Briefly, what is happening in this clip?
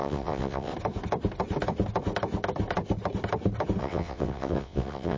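A black plastic faucet retaining nut being unscrewed by hand from the faucet's threaded tailpiece under the sink, making rapid clicking and knocking of plastic on plastic.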